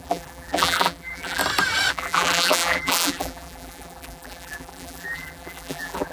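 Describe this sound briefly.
Stiff white vinyl skirting panels being handled.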